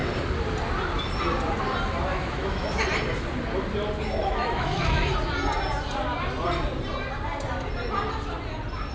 cologne, zoo, eingangsbereich
sonntag mittags am koelner zoo, besucherandrang, das klicken der ticketmaschinen, stimmengewirr, walkie talkie durchsagen, anweisungen
soundmap nrw - social ambiences - city scapes - topographic field recordings